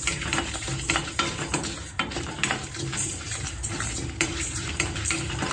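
Wooden spatula scraping and stirring around a stainless-steel kadai, toor dal, coriander seeds, peppercorns and dried red chillies rattling and rasping against the metal as they dry-roast. The strokes come in quick, uneven succession.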